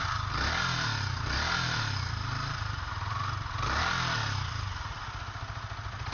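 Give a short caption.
Yamaha R15 V3 BS6's 155 cc single-cylinder engine idling steadily, heard close to the exhaust.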